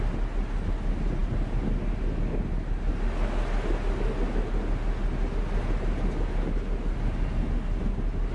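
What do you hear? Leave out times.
Wind buffeting the microphone over the steady rumble of heavy surf, with a louder wave breaking and hissing several times.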